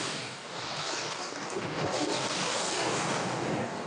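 Sea surf washing against coastal rocks, with wind buffeting the microphone. The wash swells about two seconds in, then eases.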